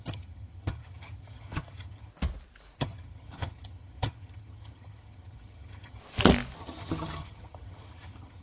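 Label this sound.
soil tamping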